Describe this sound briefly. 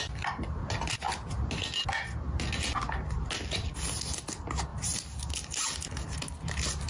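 Close-miked crinkling and rustling of paper and clear plastic photocard sleeves being handled and folded, with many small sharp clicks and crackles.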